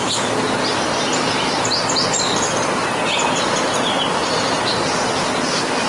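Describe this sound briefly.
Several wild birds chirping and calling: scattered short high chirps and trills.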